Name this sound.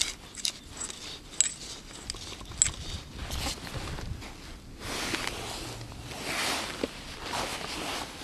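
fishing tackle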